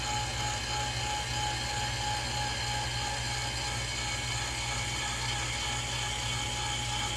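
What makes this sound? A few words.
linear actuator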